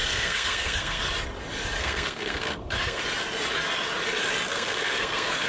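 Hand-cranked ice auger's steel blades shaving through lake ice: a steady rasping scrape, broken twice briefly about one and a half and two and a half seconds in.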